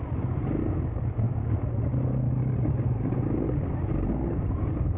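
Dirt bike engine running steadily while riding along a dirt track, heard through the rider's on-board camera microphone, with rough road and wind noise mixed in.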